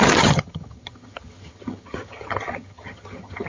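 Close rustling and rubbing on a phone's microphone as the phone is handled and its lens covered, lasting about a second. Faint scattered clicks follow.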